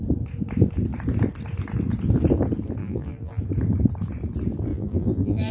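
Wind buffeting an outdoor microphone: an uneven, gusty rumble with irregular knocks.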